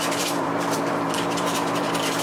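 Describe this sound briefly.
Sandpaper rubbed back and forth over a hand-carved wooden tray in quick, rasping strokes.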